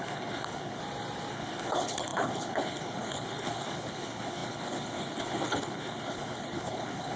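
Metal tags on a dog's collar clinking as she moves her head: a sharp single click near the start, a little cluster of jingles about one and a half seconds in, and another shortly before the end.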